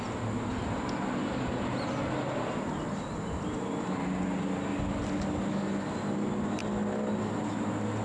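Road traffic: motor vehicle engines running with a steady low hum over background noise, joined by a thin steady high tone, and one short sharp click about six and a half seconds in.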